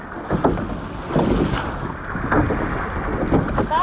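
Wind on the microphone over rushing sea water and the splash of a surf boat's oars, about one stroke a second.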